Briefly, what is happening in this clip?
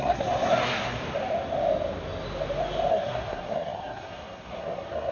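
Thai spotted dove cooing continuously, a low wavering run of coos without a break.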